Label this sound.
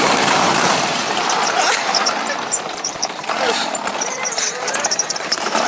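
roller slide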